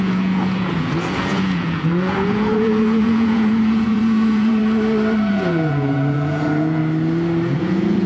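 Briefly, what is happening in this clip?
Rally sprint cars driven hard through corners one after another: first a Subaru Impreza, later BMW 3 Series cars. Their engines rev high and drop again and again with gear changes and braking, with tyre squeal in the corners.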